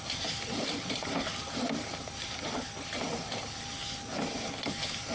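Sewer inspection camera's push cable being fed down the drain line: irregular clicks and knocks over a steady hiss.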